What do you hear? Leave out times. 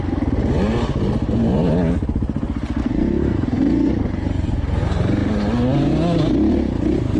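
Off-road dirt bike engine heard close up from the bike itself, revving up and down over and over as it picks its way along rough trail, with the machine rattling over the ground.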